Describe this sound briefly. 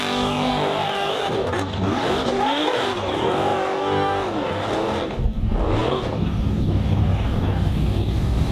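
Formula offroad racing buggy engines revving hard on a steep gravel hillclimb, the pitch sweeping up and down again and again as the throttle is worked.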